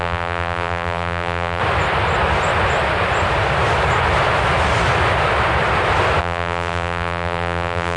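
Strong wind over a rough sea: a steady rushing noise with a deep rumble.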